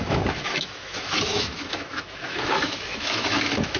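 Packaging and gear being shifted around by hand: scattered light knocks and rustling of cardboard and foam.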